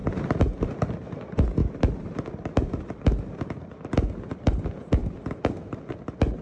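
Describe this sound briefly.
Geisha consumer firework combination cake firing.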